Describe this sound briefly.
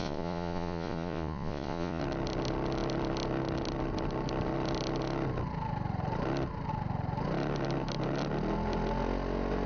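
Kymco Racing S scooter engine idling, with a stretch of sharp knocks and clatter close to the microphone.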